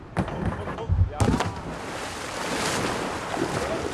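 A whitewater kayak launched down a wooden ramp: a scraping rush, two loud knocks about one and a half seconds in, then a long splash and rushing water as it lands in the river.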